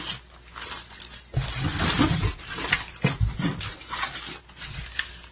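Plastic bags and cardboard rustling and crinkling as bagged pitcher plants are lifted out of a box and set down, in several irregular bouts.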